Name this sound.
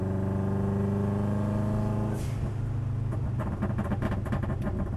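car engine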